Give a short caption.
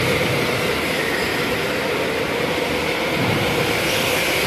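Electric go-karts racing on an indoor track: a steady whine from the kart motors that wavers slightly as the karts pass, echoing in the large hall.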